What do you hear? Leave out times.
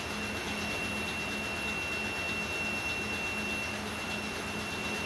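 A ship's turbocharged in-line diesel main engine running steadily at full sea speed. It is loud and unbroken, with a steady high whine over a low, pulsing din.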